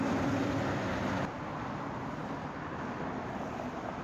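Steady road traffic noise, with a passing vehicle's engine hum in the first second and a half; the sound then drops abruptly to a quieter, steady traffic rush.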